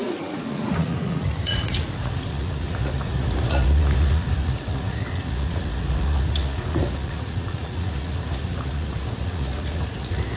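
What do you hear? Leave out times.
Marinated chicken tikka pieces deep-frying in hot ghee in a wok, a steady sizzle and bubbling with small crackles throughout.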